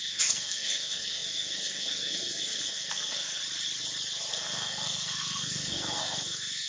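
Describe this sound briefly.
Steady, high insect chorus.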